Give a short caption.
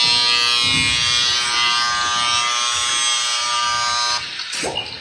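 Electric hair-clipper buzz played from a smartphone held against the head.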